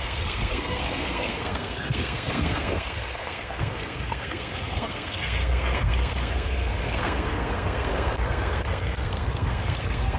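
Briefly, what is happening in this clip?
Small waves lapping against concrete seawall steps.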